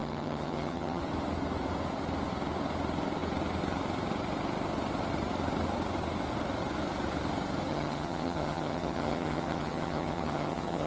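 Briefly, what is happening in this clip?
A fishing boat's engine running steadily under load as the boat pushes through breaking surf, mixed with the rush of waves and spray.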